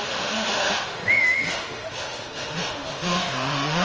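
Enduro motorcycle engines revving hard off-road, the revs rising and falling unevenly. A short high squeal sounds about a second in.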